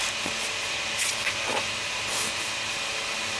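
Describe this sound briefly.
Steady mechanical hum and hiss in the room.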